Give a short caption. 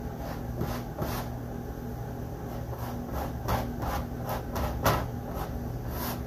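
Small squeegee scraping and spreading paste across a silk-screen stencil: a run of faint, short, irregular scraping strokes, a few of them longer.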